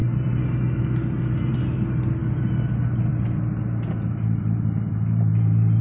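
Inside the cabin of a moving car: a steady low engine drone with road and tyre rumble.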